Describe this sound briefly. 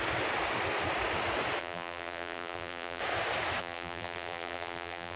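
Steady outdoor background hiss beside a fishing pond.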